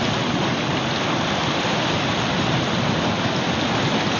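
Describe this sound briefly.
Steady rush of a muddy river running fast over shallow rapids, with whitewater churning.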